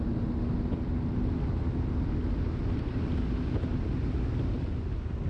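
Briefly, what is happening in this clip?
Bass boat's outboard motor running at speed, with loud wind rush on the microphone.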